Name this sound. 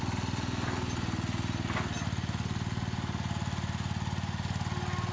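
tractor engine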